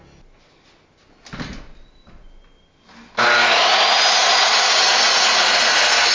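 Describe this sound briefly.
Power miter saw cutting through a 2x4: a few knocks as the board is set in place.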